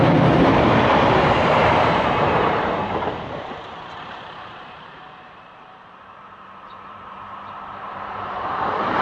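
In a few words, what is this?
train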